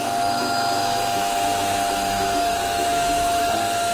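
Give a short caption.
Small handheld vacuum cleaner running with a steady motor whine as its brush nozzle sucks dust off an air purifier's HEPA filter.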